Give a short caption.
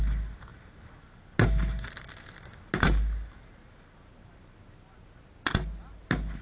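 Aerial firework shells bursting in a series of sharp bangs at irregular intervals, each trailing off in a short echo.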